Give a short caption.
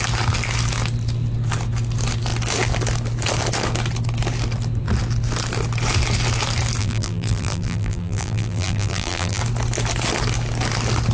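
Plastic trading-card pack wrapper crinkling as it is opened, and the cards inside being handled and stacked, in irregular bursts of rustling and light clicks. A steady low hum runs underneath.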